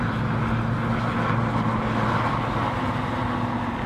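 The 1965 Corvair Crown's mid-mounted 283 cubic inch V8 running at a steady engine speed while the car drives along.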